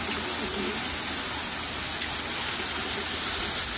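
Steady hiss of water spraying from a garden hose nozzle onto pigeon cages.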